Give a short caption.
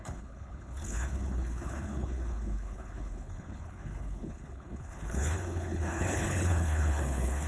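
Light dump truck's diesel engine revving hard in repeated surges, its pitch rising and falling several times, as the loaded truck tries to drive out with its rear wheels sunk in mud.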